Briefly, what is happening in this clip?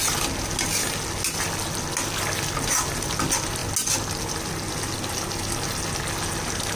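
A spatula stirring chilli chicken in thickened cornflour gravy in a pan, with irregular clicks and scrapes against the pan over a low, steady sizzle.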